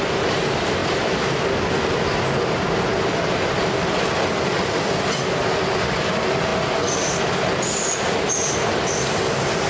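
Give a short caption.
New York subway train running past on elevated track: a continuous steady rumble of steel wheels on the rails.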